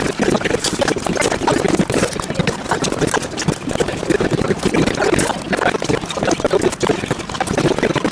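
Busy dining-table clatter: many quick, irregular clinks and knocks of bowls and chopsticks, mixed with indistinct voices of people eating.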